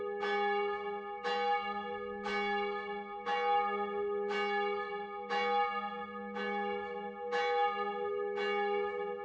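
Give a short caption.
A 1948 Petit & Fritsen bronze church bell swung on a straight axle.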